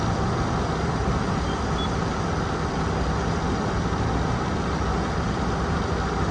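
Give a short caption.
Fire engine's diesel engine running steadily to drive the pump feeding the hose lines: a constant loud drone with a low hum under a wide hiss.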